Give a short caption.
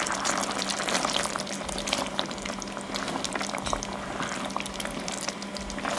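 Thick coconut-milk curry sauce bubbling at a simmer in a stainless steel pot, with a silicone spatula stirring through the sauce and beef pieces in wet, sloshing strokes.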